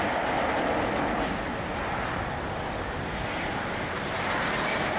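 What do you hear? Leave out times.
Boeing 737-800 jet airliner's CFM56-7B turbofan engines running as it touches down and rolls out along the runway.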